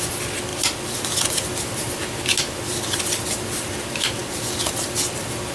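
Card-stock game cards being dealt one by one off a small stack onto a wooden tabletop. Each card lands with a sharp snap, roughly every second and three-quarters, with soft paper rustling between.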